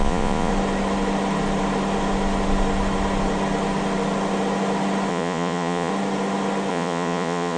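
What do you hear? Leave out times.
Hobby battery charger's cooling fan running steadily with a whine, while about 85 W flows through the charger from the 18V battery.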